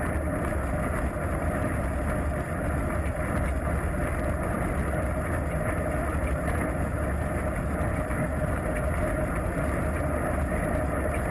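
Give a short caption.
Steady, loud wind rush and low rumble on the microphone of a bicycle-mounted GoPro while riding along a paved road.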